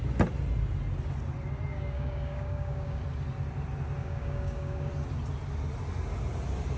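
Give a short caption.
Low steady hum of a stationary 2021 GMC Yukon XL idling.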